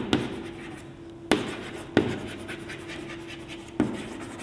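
Chalk writing on a chalkboard: scratchy strokes with about five sharp taps as the chalk strikes the board.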